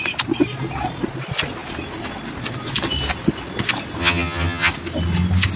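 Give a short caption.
A person eating juicy plums and peaches up close: bites into the fruit and wet chewing, with many sharp, irregular mouth clicks and smacks.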